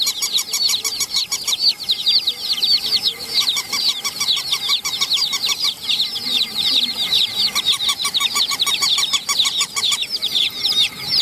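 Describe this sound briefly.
Many baby chicks peeping at once, a steady chorus of high, falling chirps.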